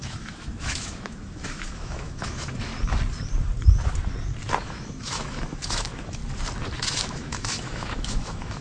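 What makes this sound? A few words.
footsteps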